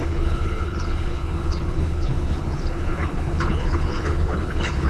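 Low, steady rumble of a Boeing 737 airliner's jet engines passing overhead on approach, with short bird chirps scattered over it.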